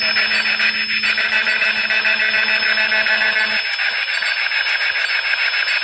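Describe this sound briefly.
Spirit box scanning through radio frequencies: a steady hiss chopped into rapid, even pulses.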